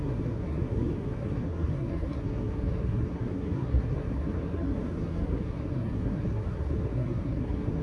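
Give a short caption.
Steady low rumble in the cabin of an Airbus A350-900 taxiing before take-off, its Rolls-Royce Trent XWB engines running at low thrust.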